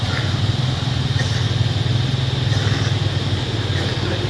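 Steady low engine hum with a rapid flutter, like a motor idling, running without change.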